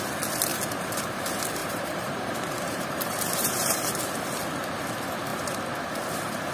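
Steady rush of water from a waterfall, with faint light ticks and rustles over it. Near the end the water sound jumps abruptly louder.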